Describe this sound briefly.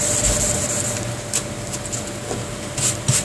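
Soft cloth rubbing over the glass of a bare tablet display panel as smudges are wiped off.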